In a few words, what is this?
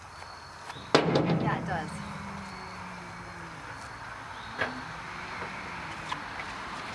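trailer door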